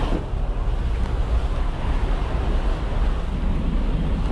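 Steady rush of air through the open door of a skydiving plane in flight, buffeting the microphone, with a short knock right at the start.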